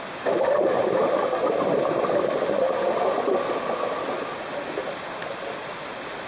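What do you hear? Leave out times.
Scuba exhalation bubbles from a diver's regulator, heard underwater.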